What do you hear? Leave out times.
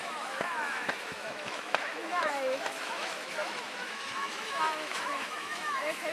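Indistinct chatter and calls from a group of children's voices, overlapping and high-pitched, with no clear words.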